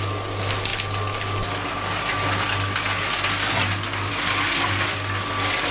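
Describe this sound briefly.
Electric cement mixer running, its drum turning and churning a ballast-and-cement mix with a steady motor hum over a continuous gritty rattle and slosh.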